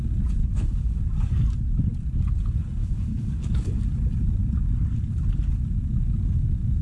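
Wind buffeting the microphone on an open boat at sea: a steady, heavy low rumble, with a few faint ticks.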